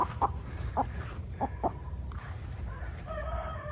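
Chicken clucking in short single notes, then a long drawn-out call that starts about three seconds in and falls in pitch at its end.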